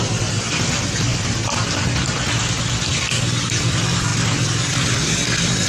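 Rain falling on a flooded stream: a steady hiss of water with a few louder drops splashing about one and a half and three and a half seconds in, over a low steady hum.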